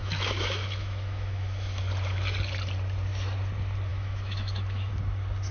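Water splashing and sloshing as a hooked carp thrashes in a landing net drawn in at the bank, in irregular bursts over a steady low hum.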